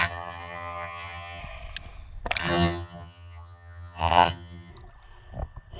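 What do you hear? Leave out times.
Muffled underwater noise with steady humming tones from a submerged action camera.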